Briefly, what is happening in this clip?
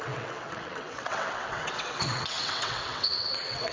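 Table tennis rally: the ball clicking off the bats and the table in quick, irregular succession.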